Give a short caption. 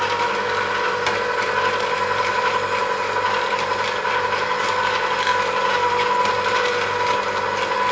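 Vertical slow masticating juicer running: its geared motor whines steadily while the auger crushes and squeezes pieces of apple and carrot.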